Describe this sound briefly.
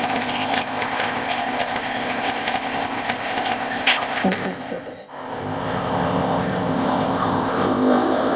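Gas big-block V8 of a pro street pulling pickup revving up and held at high revs under load as it drags a weight-transfer sled.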